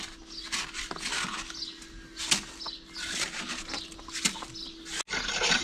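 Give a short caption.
Irregular rough scraping and rubbing strokes with scattered sharp knocks, under a faint steady hum that comes and goes.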